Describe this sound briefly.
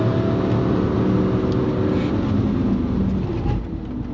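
Mercedes C55 AMG's 5.4-litre V8 running hard under load, heard from inside the cabin over tyre and wind noise.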